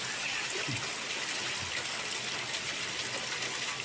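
Steady rain falling on wet, puddled ground: an even, unbroken hiss.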